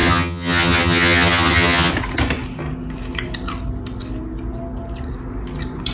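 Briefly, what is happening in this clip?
Close-up eating of tortilla chips with guacamole.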